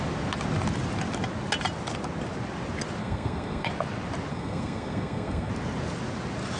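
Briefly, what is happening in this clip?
Steady wash of sea waves and wind.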